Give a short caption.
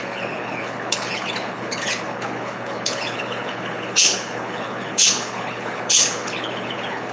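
Budgerigars chirping and giving short, sharp squawks at irregular intervals while they scuffle over food.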